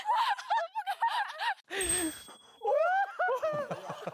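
People laughing, with high-pitched giggles and squeals. About two seconds in there is a brief low thump with a thin steady tone, then more pulsing laughter.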